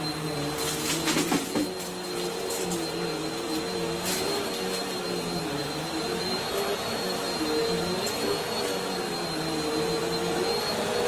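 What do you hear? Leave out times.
Bissell Pet Hair Eraser upright vacuum running over a rug. Its motor hum holds steady under a thin high whine, while lower tones waver up and down as the vacuum is pushed back and forth.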